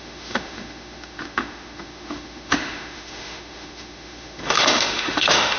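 Light clicks and taps of a plastic fuse box case and its circuit board being handled and pressed together, with one sharper click a little under three seconds in and a short burst of rattling clicks near the end.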